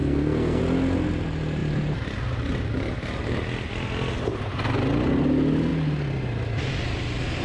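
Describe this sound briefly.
Quad bike engine running under way.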